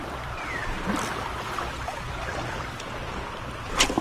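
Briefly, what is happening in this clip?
Small waves lapping at the shoreline with light wind on the microphone, a steady soft wash. A few sharp clicks sound over it.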